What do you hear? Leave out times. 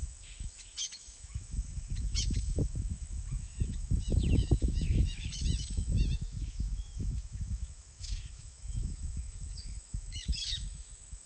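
Birds calling and chirping over a steady, high-pitched insect drone.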